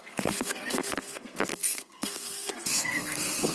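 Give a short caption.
Workshop metalwork clatter.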